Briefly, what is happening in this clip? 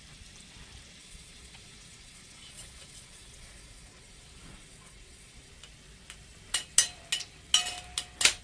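Hot oil sizzling steadily around a noodle puff deep-frying in a miniature steel kadai over a small wood fire.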